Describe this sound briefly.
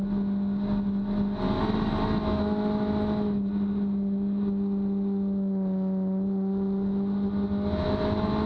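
Rally car engine running hard at steady high revs, heard from inside the cabin.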